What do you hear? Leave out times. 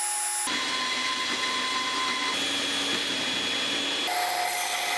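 Portable band saw mounted in a table, cutting the corners off 14-gauge steel square tubing: a steady motor whine with the blade rasping through the steel, in short takes that switch abruptly from one to the next.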